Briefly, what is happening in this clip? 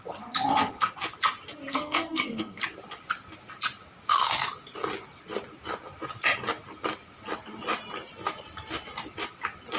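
Close-up chewing and crunching of omelette and raw vegetables such as cucumber.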